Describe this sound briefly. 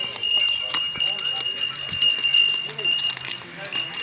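Outdoor market bustle: distant voices murmuring and a donkey's hooves stepping on gravel, under a steady high-pitched ringing tone that runs throughout with brief breaks.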